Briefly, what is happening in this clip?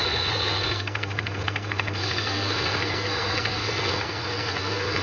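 Metal-turning lathe running and taking a cut on a small rod held in the chuck.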